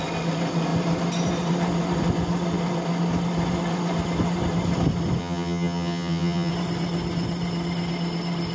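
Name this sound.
lathe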